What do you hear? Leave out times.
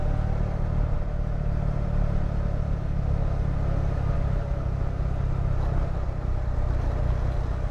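KTM 390 Adventure's single-cylinder engine running while the bike is ridden.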